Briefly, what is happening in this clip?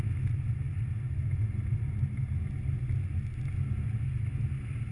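2014 Subaru WRX STI's turbocharged flat-four engine running hard while the car is driven around an ice track on studded tyres, a loud, steady low rumble that swells and dips with the throttle, with tyre and road noise above it.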